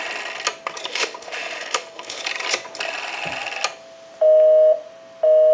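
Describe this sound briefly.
The rotary dial of a Western Electric wooden wall telephone is turned and let run back again and again.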